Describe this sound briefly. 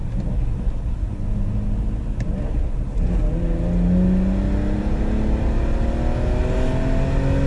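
BMW E46 320ci's M54B22 2.2-litre straight-six, fully decatted with an M52 exhaust system, pulling under acceleration, its revs rising and falling several times. Heard from inside the cabin.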